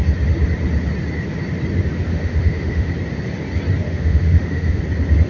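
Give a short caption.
Passenger train running along the track, heard from inside the carriage.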